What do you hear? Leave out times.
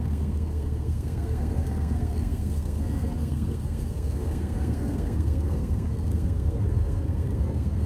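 Road noise heard inside a car driving on a wet highway: a steady low rumble of tyres and engine at cruising speed.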